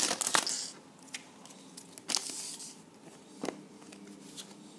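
Plastic booster-pack wrapper crinkling and tearing as it is pulled open, a dense run of crackles in the first second. After that, a few faint separate crinkles and clicks as cards are handled.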